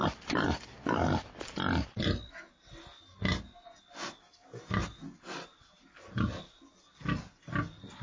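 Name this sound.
pig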